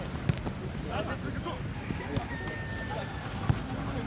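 A football being kicked: a sharp thump about half a second in and a smaller one near the end, over faint distant shouts of players.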